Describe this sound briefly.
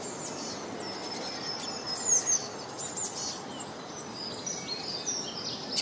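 Several songbirds chirping and singing together, short high calls and trills overlapping one another, over a steady low background hiss.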